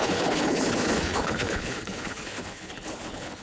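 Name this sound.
horse-drawn implement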